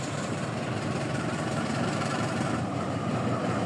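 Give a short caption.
KAI CC 201 diesel-electric locomotive running light past at close range.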